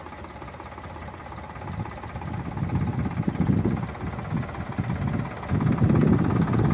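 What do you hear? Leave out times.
Sonalika DI 47 RX tractor's diesel engine running as it hauls a loaded trailer of well-digging spoil.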